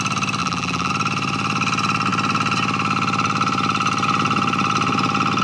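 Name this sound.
hand tractor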